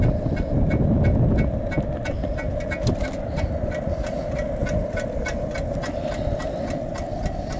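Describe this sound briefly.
Skateboard wheels rolling over asphalt, a continuous rumble with a steady hum and a light, regular ticking.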